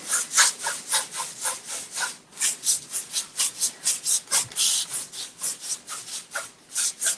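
Paintbrush scrubbing back and forth over a rough wooden tabletop, laying on a second coat of chalk paint. The strokes are short and rhythmic, about three a second.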